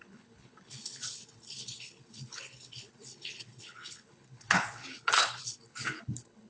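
Kitchen knife cutting a lime on a plastic cutting board: soft handling noise, then a few sharp knocks of the blade against the board about four and a half seconds in, the first the loudest.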